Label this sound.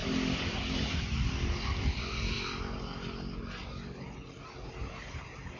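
engine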